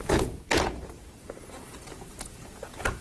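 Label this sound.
refrigerator door part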